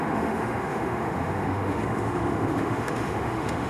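Steady outdoor background noise, with a low hum setting in about one and a half seconds in and a few faint high ticks.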